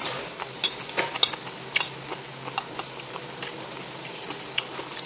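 Metal spoon clinking and scraping against a stainless steel bowl of barley rice and young radish kimchi, in irregular light clicks. A steady low hum runs underneath.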